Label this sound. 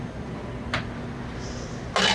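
baking sheet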